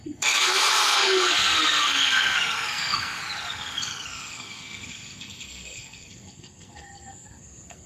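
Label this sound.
angle grinder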